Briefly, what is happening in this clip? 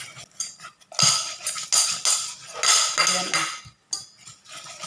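Wire whisk clinking and scraping against a stainless steel bowl, mixing flour into egg yolk batter, in irregular strokes with a few sharp knocks.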